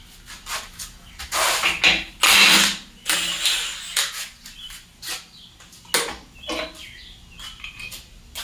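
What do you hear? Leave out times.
Knocks and clatter of tools and metal engine parts being handled.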